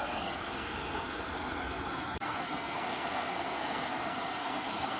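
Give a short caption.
Propane torch flame burning with a steady hiss.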